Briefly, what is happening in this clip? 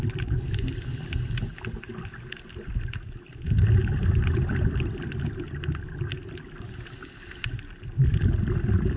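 A scuba diver breathing through a regulator, heard underwater.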